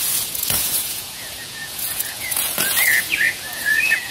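Tall grass rustling and flower stems snapping as wildflowers are picked by hand, with sharp snaps about half a second in and about two and a half seconds in. A small bird chirps in short, varied rising and falling notes through the second half.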